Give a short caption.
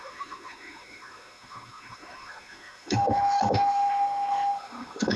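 A few sharp clicks or knocks.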